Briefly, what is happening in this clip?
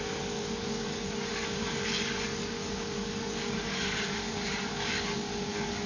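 Airbrush spraying coloured cocoa butter onto a chocolate mold.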